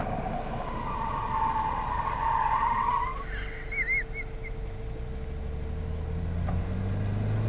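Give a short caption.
BMW 335 being driven: steady engine and tyre noise.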